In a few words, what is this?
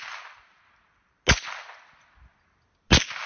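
rifle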